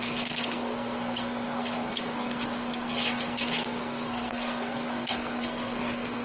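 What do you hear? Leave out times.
Dry twig branches of a Christmas tree rustling and crackling as a cat clambers through them, with scattered sharp ticks and clicks at irregular intervals and a few short bouts of rustling.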